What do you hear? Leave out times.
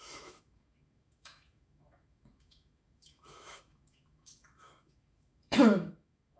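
A few faint, short mouth sounds of eating.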